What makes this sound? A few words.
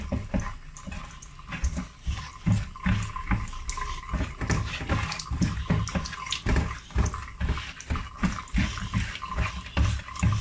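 fish handling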